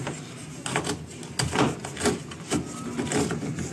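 Hands working the washer-dryer's lower service hatch and its black emergency drain hose: a string of plastic clicks and knocks, the loudest nearly two seconds in.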